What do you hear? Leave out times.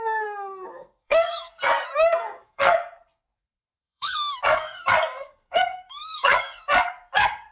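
Cocker spaniel barking in repeated bouts, some calls drawn out and falling in pitch like a howl.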